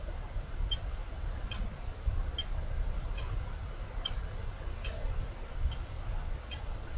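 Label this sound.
keyboard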